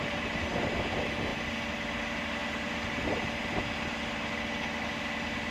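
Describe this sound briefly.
Truck engine idling steadily, a continuous hum with a faint high whine.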